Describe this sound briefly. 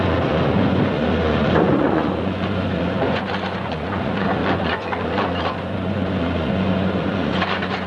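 Hydraulic excavator's diesel engine running steadily under load while it tears into the house, with repeated cracks and crashes of breaking timber and falling rubble.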